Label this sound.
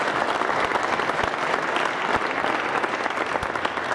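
applause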